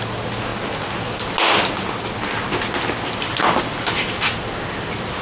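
Wood fire burning in an open fireplace, crackling with small ticks and two sharp loud pops, the first about one and a half seconds in and the second about two seconds later.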